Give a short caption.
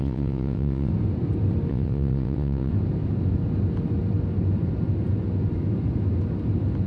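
Steady low rumble of an Airbus A320's engines and rushing airflow, heard inside the cabin during the approach to landing, with a faint constant hum riding above it.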